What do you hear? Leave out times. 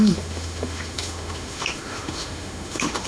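Close-up eating sounds.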